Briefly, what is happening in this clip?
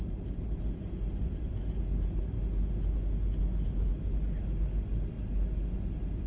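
Steady low rumble of a jet airliner's engines and airflow, heard from inside the passenger cabin during the landing approach with flaps extended.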